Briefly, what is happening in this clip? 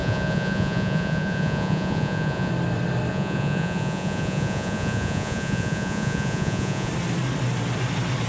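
Versatile DeltaTrack 570 tractor's diesel engine running steadily under load while the J&M grain cart's auger unloads corn into a semi trailer.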